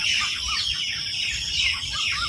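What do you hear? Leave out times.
Quail calling: a dense, unbroken chatter of many overlapping high chirps.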